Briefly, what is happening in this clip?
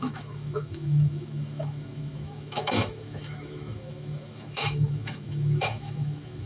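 Hands working a bare wire into a metal electrical panel: irregular clicks, taps and scrapes as the wire is pushed back into the box and bent toward the bar, with a few sharper knocks.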